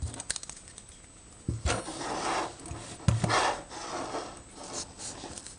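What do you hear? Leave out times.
Off-camera workbench handling sounds: scattered knocks and clicks.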